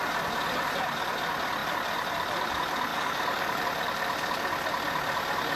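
Coach bus engine idling, a steady drone.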